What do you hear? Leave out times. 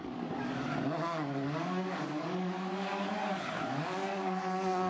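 Volkswagen Polo GTI R5 rally car's turbocharged four-cylinder engine running hard through a roundabout.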